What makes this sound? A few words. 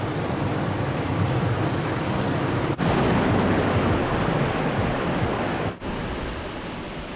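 waterfall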